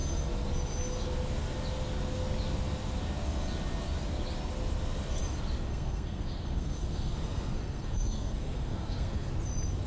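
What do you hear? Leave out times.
Outdoor ambience: a steady low rumble, with scattered short, faint bird chirps.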